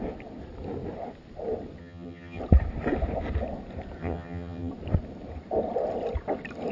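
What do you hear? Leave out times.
Water sloshing and gurgling around a camera at the sea surface, muffled, with a few irregular knocks from the housing being handled.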